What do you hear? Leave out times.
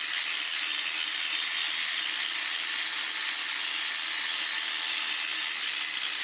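Angle grinder running steadily under load, its disc grinding against a steel plate to bare metal to prepare the surface for welding.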